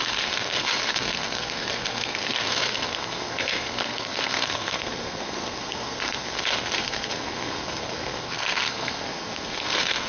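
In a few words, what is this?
crinkle toy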